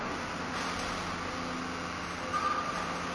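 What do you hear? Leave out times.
XGMA crawler excavator's diesel engine running steadily with a constant hum while its rotating timber grapple handles logs.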